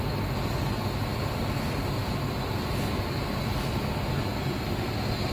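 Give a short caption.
Steady low roar of commercial kitchen equipment running, even and unchanging.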